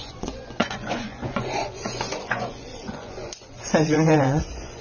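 Spoons clinking and scraping against dishes in a run of sharp, irregular clicks, with a short wavering vocal sound from a person about four seconds in.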